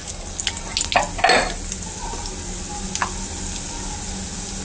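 Besan-battered green chillies (mirchi bhaji) frying in hot oil in a deep kadhai, with a faint steady sizzle. A few light knocks come through it, the loudest a little under one and a half seconds in.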